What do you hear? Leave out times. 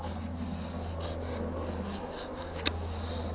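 A small fixed-blade knife (FoxEdge Atrax, 8 cm 9Cr13 steel blade) shaving curls off a wooden stick to make a feather stick: a run of short, uneven scraping strokes.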